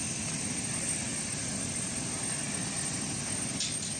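Aircraft engine running, a steady, even drone with no breaks.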